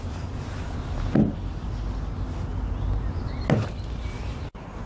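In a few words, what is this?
hand slap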